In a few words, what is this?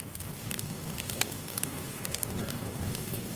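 crackling noise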